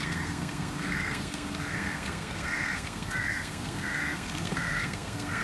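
A bird calling over and over in the background, about eight short calls a little under a second apart.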